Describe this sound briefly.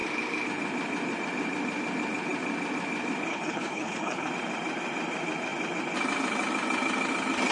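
Diesel engine of a Tata LPT 909 truck idling with a steady clatter. The sound changes abruptly several times where the recording is cut.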